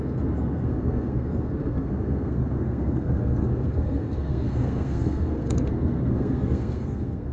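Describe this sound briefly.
Car driving on a wet road, heard from inside the cabin: a steady low rumble of road and tyre noise.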